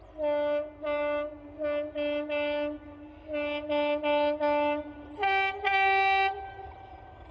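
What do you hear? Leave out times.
Two-tone horns of Class 37 diesel locomotives sounding a rhythmic string of short and long blasts as a football salute.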